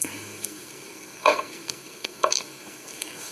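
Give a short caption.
Scattered small metallic clicks and taps of lock pins and the brass cylinder plug being handled and set down in a pin tray.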